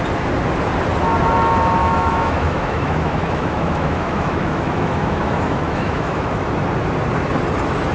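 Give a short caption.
Steady street traffic noise from passing cars.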